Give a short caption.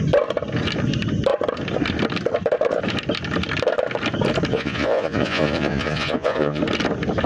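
Lokan mud clams being picked by hand from a plastic tub into a metal pot: the shells clatter against each other and the pot in many quick knocks throughout.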